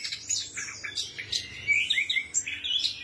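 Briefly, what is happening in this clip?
Chestnut-capped thrush singing a fast, unbroken medley of high chirps, trills and short whistles, with only brief gaps.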